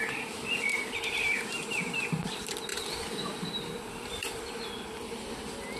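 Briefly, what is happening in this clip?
A honey bee colony buzzing with a steady hum.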